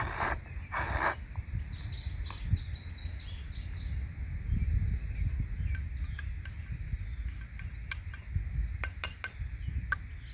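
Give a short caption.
A wooden fire-starter stick being split into thin slivers.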